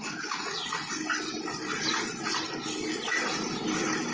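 Bicycle rolling along an asphalt road: a steady rush of tyre and wind noise, with short, high falling chirps about every half second.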